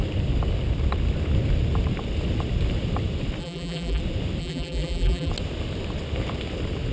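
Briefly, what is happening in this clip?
Mountain bike rolling over a rough dirt trail, heard from a helmet-mounted camera: steady wind rumble on the microphone with scattered clicks and rattles from the bike over bumps.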